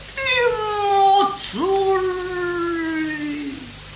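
Female gidayū (jōruri) chanter singing long drawn-out notes that sag slowly in pitch. A new phrase enters a little before two seconds in with a quick upward scoop, and the voice dies away near the end.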